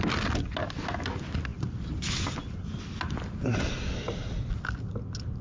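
Close handling noise of a spinning rod and reel and a jacket sleeve brushing the microphone: a cluster of louder clicks and knocks at the start, then scattered small clicks and two short swishing rustles.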